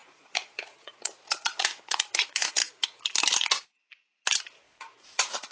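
Metal cans being crushed: a dense run of sharp crackling and crinkling clicks, with a brief pause about four seconds in before more crackling.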